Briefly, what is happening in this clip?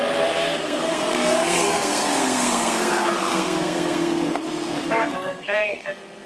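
Engines of several sportsman-class open-wheel dirt-track race cars at racing speed.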